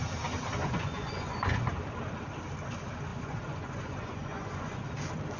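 Cabin noise of a Volzhanin-5270 city bus under way: a steady low engine and road drone with light body rattles, and one sharp knock about one and a half seconds in.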